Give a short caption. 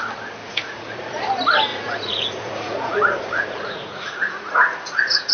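Forest ambience.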